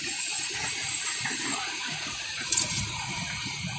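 Fire hose stream spraying water onto a burning car, a steady rushing hiss, with a brief sharp noise a little past halfway.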